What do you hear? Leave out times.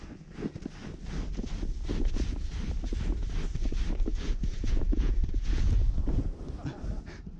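Snow crunching and scraping under a hiker descending a steep snowfield.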